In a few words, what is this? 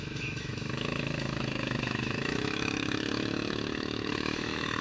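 ATV engine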